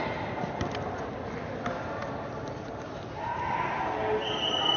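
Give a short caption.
Youth indoor soccer game: players and onlookers shouting now and then, with several sharp thuds of the ball being kicked.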